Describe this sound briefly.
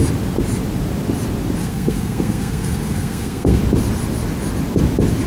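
Marker pen writing on a whiteboard: faint, scattered taps and short strokes of the felt tip on the board.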